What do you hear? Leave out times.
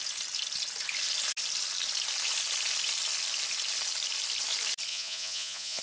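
Climbing perch sizzling as they fry in hot mustard oil in a steel karahi, with a spatula stirring and turning the fish.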